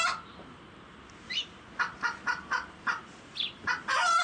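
A chicken clucking: a run of short clucks, with a longer drawn-out cackle at the start and again near the end.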